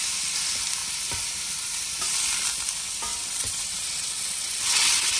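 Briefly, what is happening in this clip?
Pork and pork belly sizzling in hot oil with garlic, ginger, lemongrass and dried chillies, stirred with a utensil.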